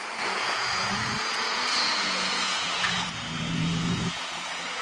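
Water rushing past the hull of a sailing ship under way, a steady hiss. A low hum comes and goes underneath.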